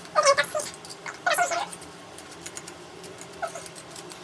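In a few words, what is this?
cat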